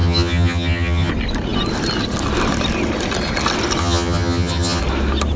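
Light splashing and trickling of water, with many small splashes and drips, as the water is stirred by movement through it.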